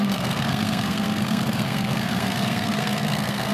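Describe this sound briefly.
Multi-engine modified pulling tractor running flat out under load.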